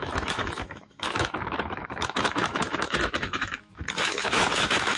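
A flour bag crinkling and crackling loudly as it is handled, crumpled and folded, in three spells with short pauses about a second and a half and three and a half seconds in.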